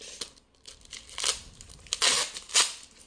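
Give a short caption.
Product packaging being handled and unwrapped by hand: irregular crinkling, rustling and tearing.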